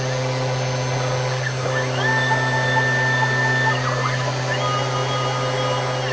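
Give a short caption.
CNC 3040 desktop router cutting: a steady low hum under the whine of its stepper motors.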